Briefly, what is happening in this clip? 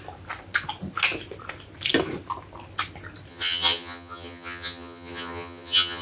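Close-miked eating sounds of fufu with egusi soup: scattered wet mouth smacks and chewing clicks.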